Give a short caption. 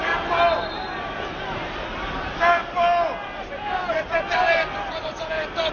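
A football coach shouting from the touchline in several short, high-pitched yelled phrases, over a steady background of stadium noise.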